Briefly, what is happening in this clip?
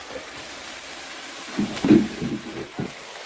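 Masala frying in a steel kadai, a steady soft sizzle.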